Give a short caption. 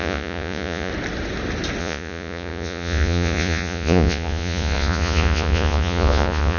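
A car approaching on a gravel dirt road.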